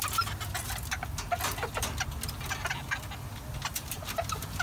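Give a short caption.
Chickens clucking in short, scattered calls, mixed with many small clicks and taps.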